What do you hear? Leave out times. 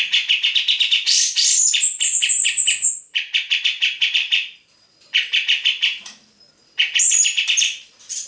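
Caged cucak jenggot (grey-cheeked bulbul) singing a lot.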